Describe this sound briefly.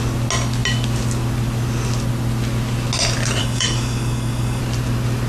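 A metal spoon and spatula clink irregularly against a glass mixing bowl and a glass baking dish while thick mascarpone cream is scooped and dolloped, about nine short ringing clinks in all. A low steady hum runs underneath.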